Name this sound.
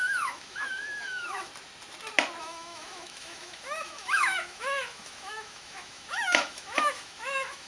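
puppy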